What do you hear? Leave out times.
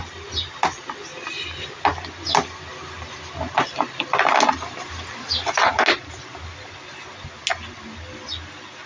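Hard stones clacking against a metal magnet and knocking on a hard tabletop as the magnet picks them up and they are set down. The knocks are irregular and sharp, with a few longer rattling clacks.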